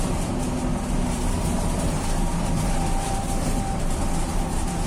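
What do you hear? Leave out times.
Diesel engine of a VW 26.330 OTA city bus heard from inside the cabin while the bus drives, a continuous drone whose pitch shifts as it goes. There are a few short noisy bursts.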